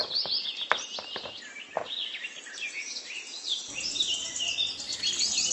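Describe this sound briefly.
Birds chirping, with scattered small clicks that turn into a quick rattle of gravel pouring out of a tipping toy trailer.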